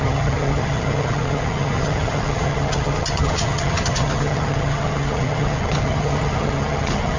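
Laptop keyboard keys typed in a quick burst of several strokes about three to four seconds in, entering a user name, with single key clicks at about two, six and seven seconds. Under it runs a steady low hum.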